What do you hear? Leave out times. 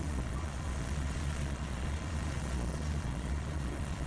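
Ferry under way: the ship's diesel engines give a steady low rumble, with wind buffeting the microphone.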